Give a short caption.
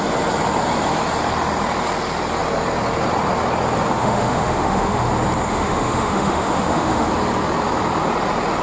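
Chiltern Railways Class 165 diesel multiple unit's underfloor diesel engines running steadily at the platform, a low, even engine sound.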